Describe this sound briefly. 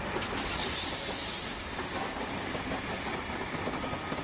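Melbourne electric suburban trains passing at speed.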